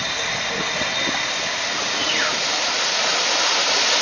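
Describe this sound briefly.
Water from an ornamental fountain splashing and cascading down a stone wall.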